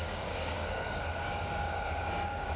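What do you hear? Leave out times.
Rochester & Southern freight train rolling past: a steady, loud rumble of diesel locomotives and rolling cars, with a thin steady squeal from the wheels.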